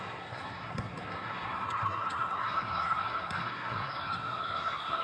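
Volleyballs bouncing on a hard court floor in a large, echoing hall, several separate dull thumps over a steady background din of the hall.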